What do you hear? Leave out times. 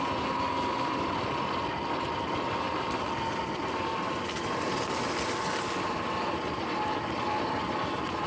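Sur-Ron X electric dirt bike under way.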